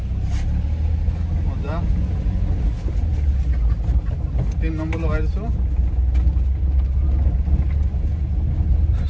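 A small pickup truck's engine and drivetrain running while driving, heard from inside the cab as a steady low rumble.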